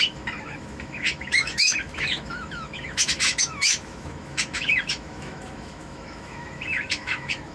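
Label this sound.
cockatiel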